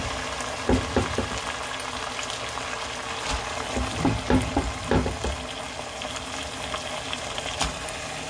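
Marinated whole squid and minced garlic sizzling in hot oil in a stone-coated pot: a steady frying hiss with scattered sharp pops and knocks.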